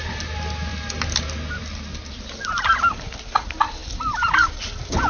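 Domestic turkeys gobbling in three short, rapid, rattling bursts from about halfway in.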